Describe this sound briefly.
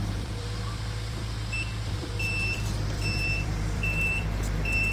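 Takeuchi TL10V2 compact track loader's diesel engine running steadily.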